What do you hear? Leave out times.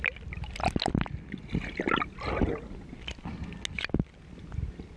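Underwater sound picked up by a diver's submerged camera: muffled sloshing and gurgling water with irregular knocks and clicks from movement, and a few louder rushes.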